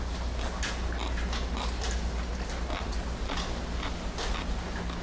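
A person chewing food close to the microphone, with irregular sharp clicks about one or two a second over a steady low hum.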